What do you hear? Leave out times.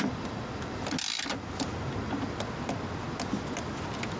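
Socket ratchet wrench clicking as it backs out the door speaker's mounting bolts.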